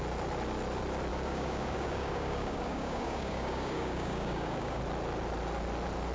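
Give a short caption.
Go-kart engine heard from on board, running loud and continuous, its pitch slowly rising and falling as the kart speeds up and slows through the corners.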